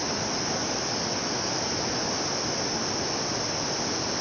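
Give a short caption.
Rushing white water of a fast mountain river tumbling over boulders, a steady unbroken roar with a constant high hiss over it.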